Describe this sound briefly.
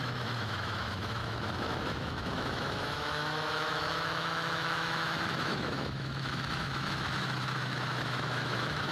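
Onboard audio of an FPV model aircraft in flight: its motor and propeller run steadily under a rushing wind noise. The pitch shifts a few times.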